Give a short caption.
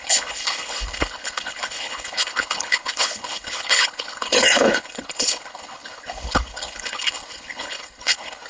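Water trickling steadily.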